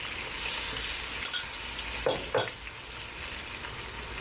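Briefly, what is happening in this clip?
Sliced onion, sweet peppers and carrot sizzling steadily in hot oil in a frying pan.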